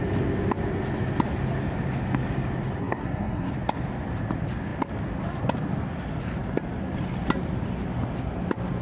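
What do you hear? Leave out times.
Tennis ball struck by rackets in a volley rally at the net.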